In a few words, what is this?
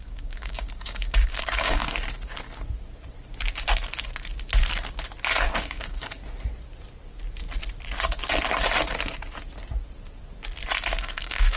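card pack wrapper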